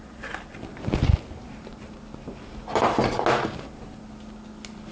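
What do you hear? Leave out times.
Granular bonsai substrate (akadama and kiryuzuna) being pressed and worked by hand into a small ceramic pot: scattered crunches, rustles and light clicks of grit.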